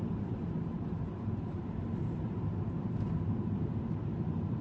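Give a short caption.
Car driving along a road, heard from inside the cabin: a steady low rumble of engine and road noise.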